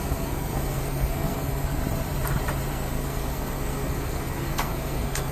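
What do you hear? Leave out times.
Cordless impact wrench hammering loose the U-bolt nuts on a semi truck's piggyback saddle mount.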